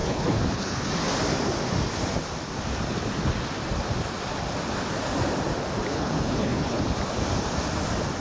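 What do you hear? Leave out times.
Flood-high whitewater river rushing loudly and steadily around a kayak, with wind buffeting the microphone.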